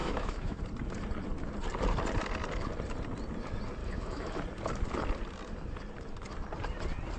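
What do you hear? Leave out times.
Mountain bike riding down rough off-road singletrack. The tyres roll over dirt and roots, and the bike rattles and knocks irregularly over the bumps.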